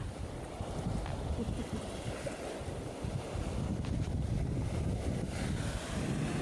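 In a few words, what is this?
waves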